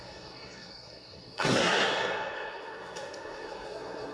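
A single .410 shotgun shot about one and a half seconds in: a sharp report whose echo dies away through the woods over about a second, the shot that drops a squirrel. A steady high insect buzz runs underneath.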